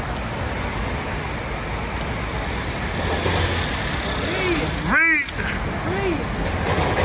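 Steady city street traffic noise with people's voices, and one loud shout about five seconds in.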